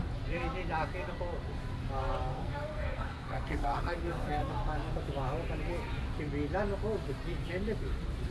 Walking in the park, Many old people, Use a variety of different languages in conversation
Hsinchu County, Taiwan, 17 January 2017, ~11:00